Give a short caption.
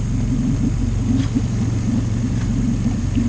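Small boat motor running steadily at low speed, a constant low hum.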